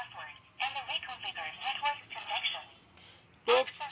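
Speech: a voice talking in short phrases, with a brief pause shortly before the end.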